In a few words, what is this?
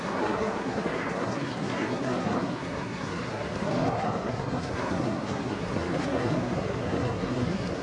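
wind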